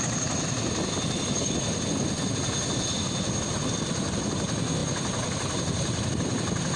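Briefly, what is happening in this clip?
Tandem-rotor Chinook helicopter running on the ground with both rotors turning: steady rotor noise under a high, steady turbine whine.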